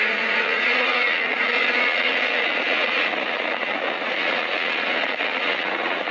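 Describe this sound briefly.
Snowmobile engine running under way.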